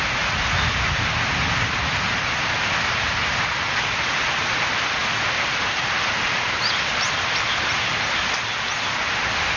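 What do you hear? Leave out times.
Steady heavy rain falling on forest vegetation in a storm, an even hiss.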